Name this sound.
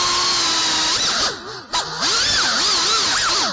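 drone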